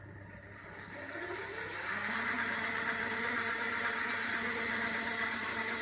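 Small electric motor and gearing of a model railway turntable starting up about half a second in. It whines up in pitch, then runs steadily with a hiss as the deck turns.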